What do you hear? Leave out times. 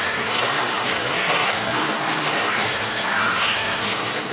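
Steady outdoor background noise with a few short, scattered bird chirps.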